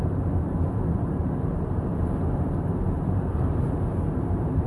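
Steady low road and engine rumble heard inside the cabin of a moving vehicle.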